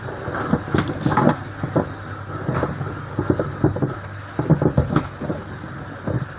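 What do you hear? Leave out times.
Irregular knocks and taps from a rubber spin-dryer seal being pressed and worked by hand into its glued hole in a washing machine's plastic tub.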